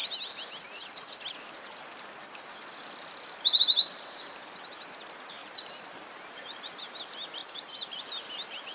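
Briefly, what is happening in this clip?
Songbirds singing.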